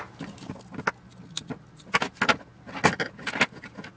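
Irregular clinks and rattles of small metal parts, switches and a wiring harness being handled and shifted on a workbench. A sharp knock comes at the start, with a cluster of clatters about three seconds in.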